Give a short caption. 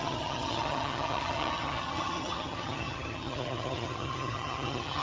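Propane torch burning with a steady jet of flame against wood, a loud continuous rush with a hum whose pitch drifts slowly up and down.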